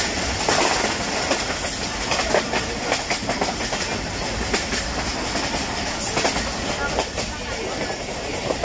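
Passenger train running on its rails: a steady rumble with many small knocks and rattles from the wheels and carriage. The sound cuts out for a moment near the end.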